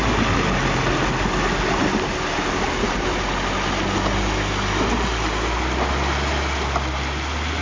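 Ford Ranger Raptor's 2.0-litre bi-turbo diesel engine running steadily at low speed as the pickup wades through a shallow stream, with water splashing and rushing around its tyres.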